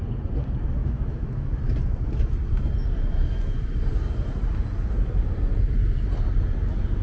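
Street ambience: a steady low rumble of road traffic, with a few faint clicks.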